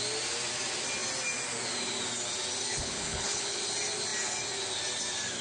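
Angle grinder with a diamond grinding cup and a vacuum dust shroud, grinding down a hump in a concrete slab floor. The grinding runs steadily, its pitch wavering slightly as the cup bites.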